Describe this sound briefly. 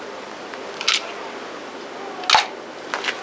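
A car tyre crushing liquid-filled balloons.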